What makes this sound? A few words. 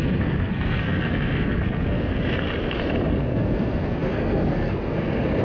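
wind noise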